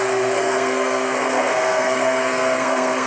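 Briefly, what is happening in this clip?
Lawnmower engine running steadily at an unchanging speed.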